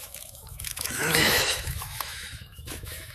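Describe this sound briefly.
Footsteps crunching on ground covered in fresh hailstones over a low rumble.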